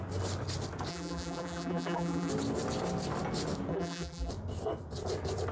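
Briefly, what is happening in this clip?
Stone mortar and pestle grinding garlic and coriander seeds into a spice paste: steady gritty scraping and rubbing of stone on stone, with a few sharper knocks of the pestle.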